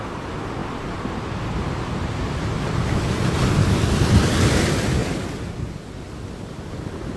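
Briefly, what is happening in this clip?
Sea surf.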